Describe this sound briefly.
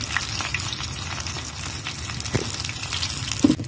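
Breaded chicken croquette deep-frying in hot oil: a steady sizzle full of crackles and pops, with a metal ladle moving in the oil.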